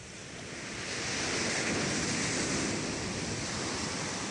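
Sea wave washing in on the shore: a rush of surf that swells about half a second in, peaks, then eases away.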